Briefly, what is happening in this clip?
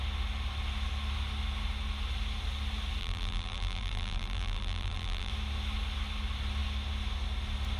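Cessna Skywagon's flat-six engine and propeller running steadily on the landing approach, with heavy wind rush over the outside camera.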